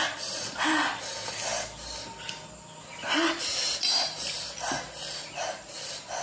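Eating panipuri: crisp puri shells being poked open and a spoon scraping and clinking in a bowl, with short sharp breaths through the open mouth at the spicy filling. One sharp clink comes about two-thirds of the way in.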